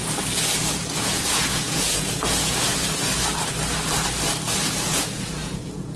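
A thin plastic grocery bag rustling and crinkling as a package of pork belly is pulled out of it, with one short click near the middle. The rustling dies down about five seconds in.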